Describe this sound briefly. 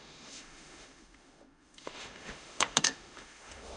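Small metal bike parts, chainring bolts and nuts, clinking as they are handled: a few sharp clicks with short ringing.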